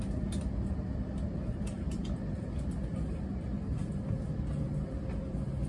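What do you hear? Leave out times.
Shinkansen train slowing into a station.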